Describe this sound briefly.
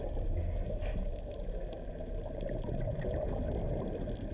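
Underwater sound picked up by a camera.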